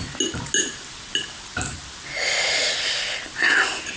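A person eating very spicy noodles: a few soft mouth clicks while chewing, then a long heavy breath out and a shorter, sharper breath near the end, breathing against the chili heat.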